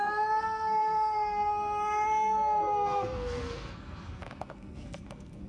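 Cats yowling in a standoff. One long, drawn-out yowl rises and then holds steady for about three and a half seconds, and a second, lower yowl overlaps its end. A short hiss and a few faint clicks follow.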